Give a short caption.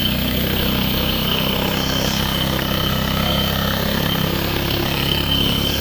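A small engine running steadily at an even pitch, with a steady high-pitched tone above it.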